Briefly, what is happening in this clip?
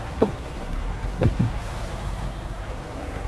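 Inside a car driving on a wet highway: steady tyre and road hiss with a low engine hum.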